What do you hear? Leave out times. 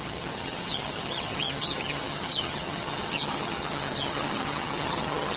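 Black Swedish ducklings peeping.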